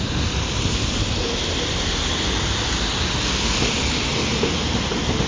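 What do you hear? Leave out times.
Steady street noise of cars passing on a wet road, with Toden Arakawa Line trams running along the track beside it. It is an even hiss and rumble throughout, with no horn, bell or single loud event standing out.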